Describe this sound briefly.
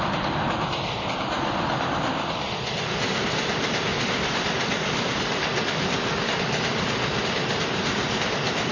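New York City Subway J train running on elevated track, a continuous rumble with wheels clacking over the rail joints as the cars pass.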